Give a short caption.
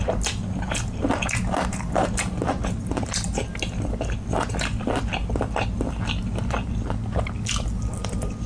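Close-miked eating sounds: a man chewing a mouthful of chicken curry and rice eaten by hand.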